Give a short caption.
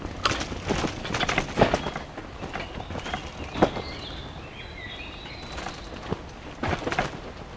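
Bicycle riding along a path, rattling with irregular knocks and clicks over bumps, with a low rolling noise beneath.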